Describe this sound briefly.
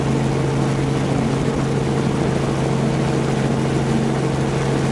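Steady drone of an aircraft engine and propeller.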